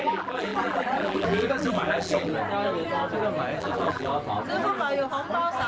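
Several people talking over one another in lively, overlapping chatter.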